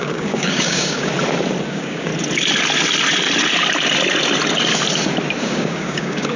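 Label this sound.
pouring water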